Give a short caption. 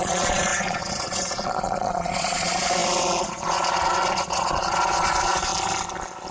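DJI Phantom 3 Professional quadcopter's propellers and brushless motors buzzing close overhead, a steady hum of several pitches under a rush of air that swells and fades as the drone moves.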